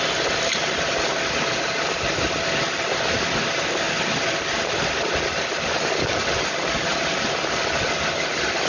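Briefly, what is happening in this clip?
A steady background hum with a constant tone.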